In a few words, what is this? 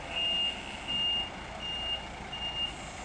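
backup alarm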